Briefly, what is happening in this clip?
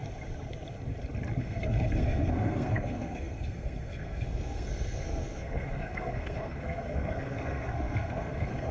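Underwater water noise.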